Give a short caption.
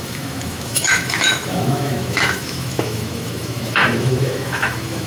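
Wooden spoon stirring thick curry in an earthenware clay pot, knocking and scraping against the pot's sides. There are several sharp knocks.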